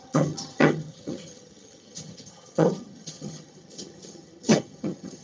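Irregular sharp knocks and taps, about six of them and loudest near the end, as a duster is worked against a metal window grille.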